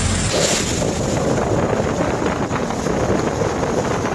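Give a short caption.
Fast-flowing floodwater rushing steadily.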